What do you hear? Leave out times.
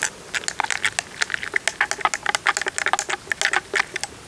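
Crackling and sharp pops from a copper cezve of Turkish coffee heating in wood-fire embers.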